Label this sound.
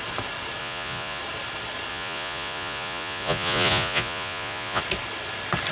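room tone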